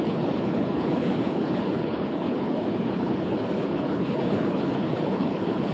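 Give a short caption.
Steady road noise inside a moving car's cabin: tyres rolling on a snow-swept highway along with the engine, an even rushing hum that does not change.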